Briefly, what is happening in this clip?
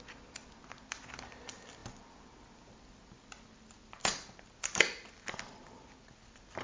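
Scattered small clicks and scrapes of a tool picking shattered back glass off an iPhone 13 after the adhesive has been heated.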